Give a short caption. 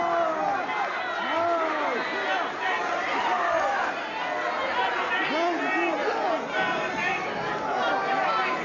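Crowd of spectators talking and shouting over one another, many voices overlapping in a steady din.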